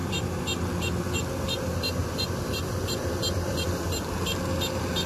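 Kubota DC-105X combine harvester's diesel engine running steadily as it cuts rice, a constant low hum, with a high-pitched ticking repeating evenly about three times a second.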